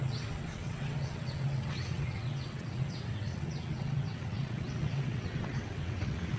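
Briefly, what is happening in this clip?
Outdoor insect and bird sounds: a steady high insect drone.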